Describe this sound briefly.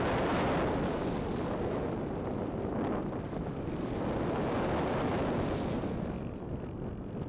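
Loud, steady rush of air over the microphone of a small camera carried on a flying model aircraft, easing off briefly a couple of times.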